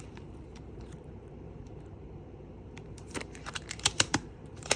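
Craft products in their packaging being handled: faint rustling at first, then from about three seconds in a quick run of sharp crinkles and clicks.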